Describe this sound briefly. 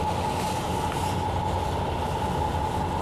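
Interior noise of a Mercedes-Benz Citaro C2 LE bus with a ZF EcoLife automatic gearbox, heard from the rear seats while driving at a steady pace: a constant low engine hum under a steady whine, with a few short rattles and knocks from the body.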